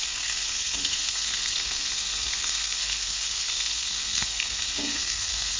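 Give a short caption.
Raw pieces of snakehead fish sizzling as they are laid into hot oil in a frying pan.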